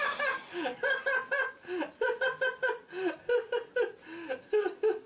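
A person laughing in a fast, unbroken string of short, high-pitched 'heh' sounds, about four or five a second, ending on a longer falling note.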